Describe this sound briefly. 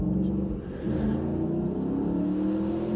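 Car engine and exhaust heard from inside the cabin, accelerating.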